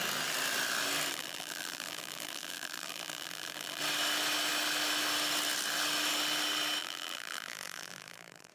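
Electric hand mixer beating whipped cream and chocolate custard: it starts at once, runs steadily with a hum and a whine, then slows and stops near the end.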